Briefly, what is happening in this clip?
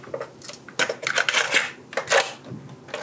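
Plastic clicks and clatter of cassette tapes being handled and loaded into a portable cassette boombox, its deck door and buttons snapping, in a quick irregular series.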